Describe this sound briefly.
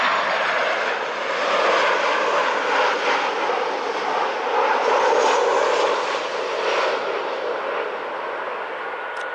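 Boeing 737 jet airliner on final approach, its engines giving a steady rushing noise with a whine and a swirling, sweeping quality as it passes.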